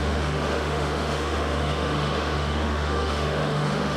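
Diesel locomotive engine running with a steady low drone as the express train moves slowly along.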